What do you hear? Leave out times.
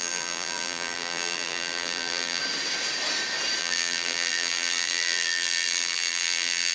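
Freight cars (boxcars and covered hoppers) of a long freight train rolling past, their steel wheels squealing with several steady high-pitched tones over the running noise of the train.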